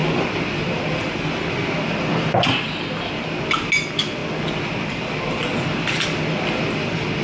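A drink can knocked down on a table, then a quick run of clinks and taps of a metal fork against a ceramic plate, over a steady low hum.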